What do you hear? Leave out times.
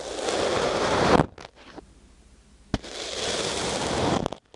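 Metal fork stabbed into and drawn through kinetic sand packed in a wooden box.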